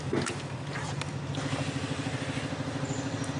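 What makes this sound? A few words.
batter mixing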